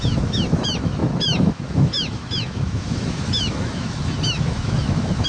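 Surf washing on the shore and wind buffeting the microphone, with a bird giving short, high, downward-slurred chirps in quick runs of two or three.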